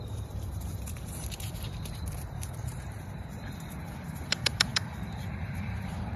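Rat terrier puppies giving four tiny high squeaks in quick succession about halfway through, over a low steady rumble.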